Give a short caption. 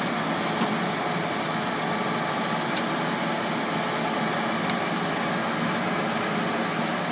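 Construction machinery engine running steadily with a constant hum.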